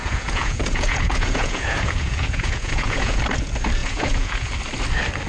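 Mountain bike riding down a rocky dirt trail: tyres crunching and rattling over loose rock, with many sharp clicks and knocks. Wind rumbles on the chin-mounted action camera's microphone.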